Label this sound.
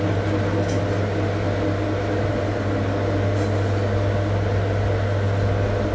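electric motor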